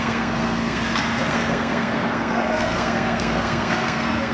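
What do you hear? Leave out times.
Ice hockey rink ambience: indistinct voices of spectators and players over a steady low hum, with a few brief louder moments of play noise.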